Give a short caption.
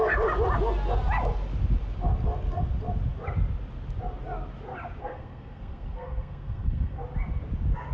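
Dogs barking.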